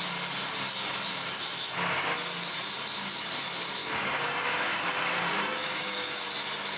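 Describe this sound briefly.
Steady whirring of an electric motor, with a high whine that wavers slowly up and down and keeps running without a break.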